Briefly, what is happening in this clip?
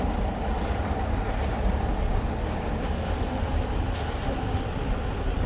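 Dhaka Metro MRT Line-6 electric train running on its trial run, a steady rumble of wheels on the rails with light clicking.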